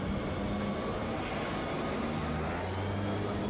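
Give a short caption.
A vehicle engine running over steady street noise.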